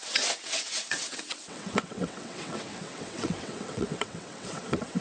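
Plastic crinkling and rustling as a plastic bottle and a plastic-wrapped bag are handled, then scattered light knocks and taps of handling.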